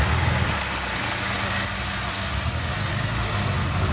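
Off-road 4x4's engine running steadily at low revs while the vehicle sits stuck in sand, with a steady high-pitched whine on top.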